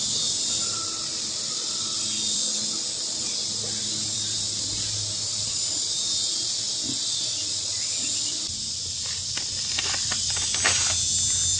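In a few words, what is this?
insects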